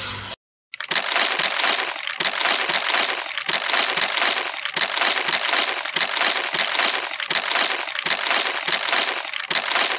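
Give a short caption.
Paper being crumpled and crinkled.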